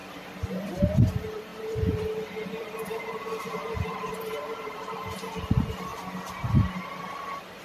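Dull low knocks, four of them with the loudest about a second in, as a cake is cut with a knife in its cardboard box on a table and a slice is lifted out. A faint steady tone hums underneath.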